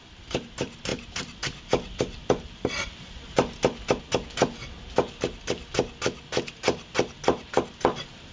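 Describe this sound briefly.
Kitchen knife chopping garlic and pickled ginger on a cutting board.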